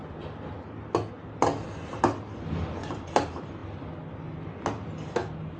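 A steel spoon clinking against a steel saucepan while stirring milk: about six short, sharp clinks spread unevenly over several seconds.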